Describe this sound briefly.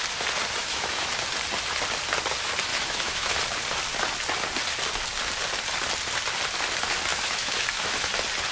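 Steady rain falling on a tent's fabric: a constant hiss of rain with many individual drop hits at an even level.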